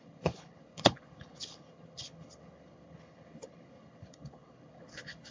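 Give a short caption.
Trading cards handled by hand, flipped, slid and set down in a stack.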